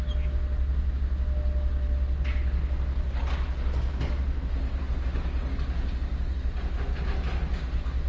Ln., Jinhua St., East Dist., Hsinchu City - In the alley
In the alley, The sound of birds, Demolition of old house, traffic sound, Binaural recordings, Sony PCM D100+ Soundman OKM II
Hsinchu City, Taiwan, 6 October